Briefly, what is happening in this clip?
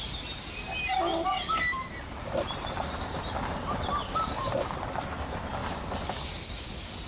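Rural ambience.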